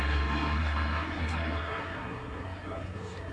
Brands Hatch GP Circuit, West Kingsdown, Longfield, UK - wsb 2004 ... superbike practice ...
wsb 2004 ... superbike practice ... one point stereo mic to minidisk ... time approx ...
31 July 2004